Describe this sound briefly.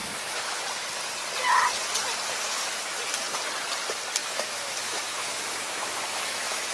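Feet splashing and kicking through shallow seawater over a steady wash of water noise.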